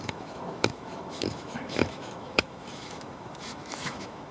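Green River Hunter knife's thin 1095 carbon-steel blade cutting into a stick of green maple to carve a notch: quiet scraping with irregular small sharp clicks as the blade pushes into the wood.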